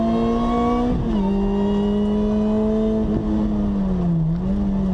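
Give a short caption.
Lotus Exige S engine heard from inside the cabin.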